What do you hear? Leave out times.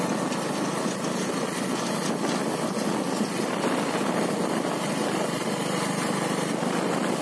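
Motorcycle engine running steadily while riding, mixed with a steady rush of wind noise.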